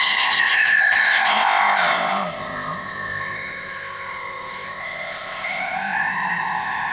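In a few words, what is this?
ambulance siren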